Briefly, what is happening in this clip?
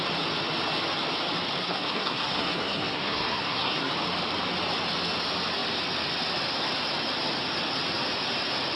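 Steady mechanical din of a hall of high-speed automatic flow-wrap packaging machines running together, with no single beat standing out.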